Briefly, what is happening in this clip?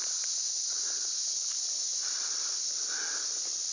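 Steady high-pitched drone of a late-summer insect chorus.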